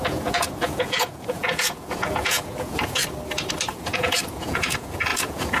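Hand ratchet clicking in quick, irregular runs as it snugs up the lower oil pan bolts by hand.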